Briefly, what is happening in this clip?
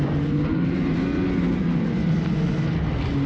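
Ski-Doo Blizzard 850's two-stroke twin engine running under way, heard from aboard the sled, its pitch rising and falling again and again as the throttle is worked.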